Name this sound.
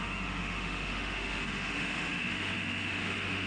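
machine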